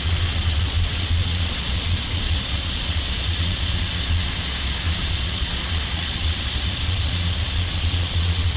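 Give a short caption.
A car at speed on a race track, heard from a camera on its hood: a steady rush of wind over the microphone on top of a low engine and road drone.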